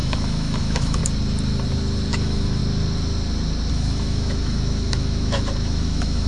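A steady low mechanical drone, like a motor running, with a few light clicks and taps scattered through it.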